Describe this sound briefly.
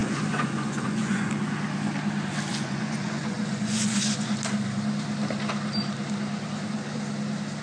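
Land Rover Discovery's engine running steadily at low revs as it crawls down over rocks, with a few sharp knocks.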